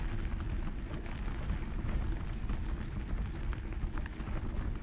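Bicycle tyres rolling over a fine gravel path: a steady crackling crunch, with wind rumbling on the microphone.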